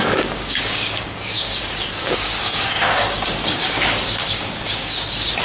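Birds chirping now and then in the background, short high calls scattered through, with a few faint clicks.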